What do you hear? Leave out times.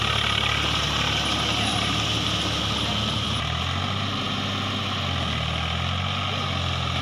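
Swaraj 744 FE tractor's three-cylinder diesel engine running steadily as it pulls through deep mud.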